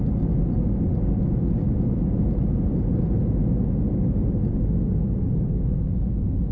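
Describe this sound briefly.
Inside the cabin of an Airbus A320 during landing: a steady engine and airflow rumble with a faint, slowly falling engine tone, and a few knocks as the wheels touch down.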